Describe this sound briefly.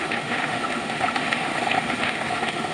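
A pot of kimchi stew with Spam and tuna boiling hard: steady bubbling with many small crackling pops.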